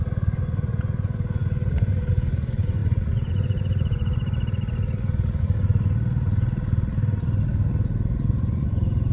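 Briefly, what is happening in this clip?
A steady low engine rumble, like a small motor running nearby.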